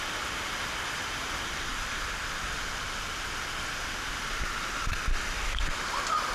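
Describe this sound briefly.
Steady rush of a shallow stream running over rock slabs at a waterfall.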